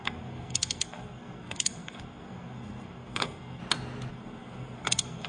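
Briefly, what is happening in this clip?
Ratchet wrench clicking in short bursts of a few clicks, with pauses between, as a deep socket tightens a rebuilt fuel injector into a small diesel engine's cylinder head. A steady low hum runs underneath.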